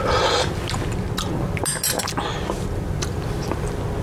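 A brief slurp of tea from a spoon, then several light clinks of a metal measuring spoon against a small glass cup of milk tea.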